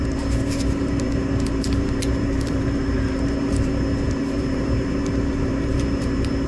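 Steady low room hum, with a few faint small ticks as a tiny screwdriver lifts the latch on a plastic servo plug to free a wire's crimped pin.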